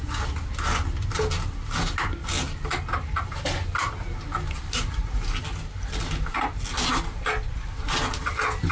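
Scattered light clicks and small scrapes of hands working a plastic wall light fitting, with two slightly louder clicks about one and a half and three and a half seconds in.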